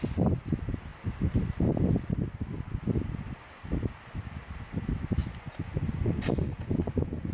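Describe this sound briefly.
Irregular handling noise of hands working at the printer's wiring: rustling, scraping and light knocks.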